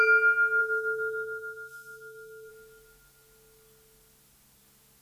Sound effects > Objects / House appliances
Bell ding / Misc metallic ding
A sound of me flicking a metal lamp, which sounds like a misc bell. There is very slight noise at the end. I couldn't remove it without altering the sound, so I decided to leave it since it's quiet enough for standard use. Raw sound, trimmed. Recorded with a crappy smartphone's microphone.
bells, bell, lamp, metallic, ding, metal, oneshot, one-shot